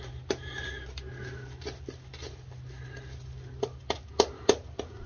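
Shaving brush working lather over a bearded cheek and jaw: faint soft scratchy brushing with a few light ticks, over a low steady hum.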